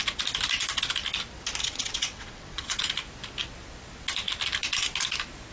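Typing on a computer keyboard: quick runs of keystrokes in about four bursts with short pauses between them, the longest pause, about a second, just after the middle.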